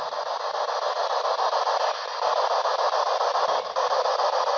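P-SB11 spirit box sweeping rapidly through radio frequencies: a loud, steady hiss of radio static, finely chopped by the fast sweep, getting a little louder about halfway through.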